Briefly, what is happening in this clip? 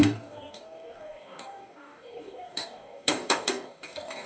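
A spoon stirring rice in a metal pressure cooker pot, knocking and scraping against the sides in irregular clinks.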